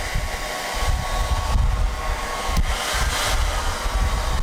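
Hand-held hair dryer running on heat, blowing steadily at close range, with a faint steady whine.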